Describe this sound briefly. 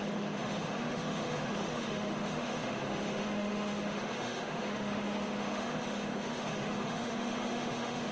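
Homemade wooden milling machine running, its motor giving a steady hum.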